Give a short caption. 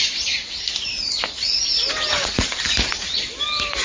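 Birds chirping and twittering in woodland, with a cat meowing again and again in short rise-and-fall meows.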